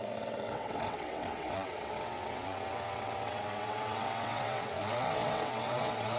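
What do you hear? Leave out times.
Two-stroke petrol chainsaw running at high speed through teak timber in three long stretches, each ending as the engine speed falls away, with lower, wavering engine speed between them.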